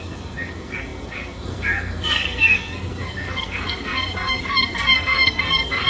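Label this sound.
animal call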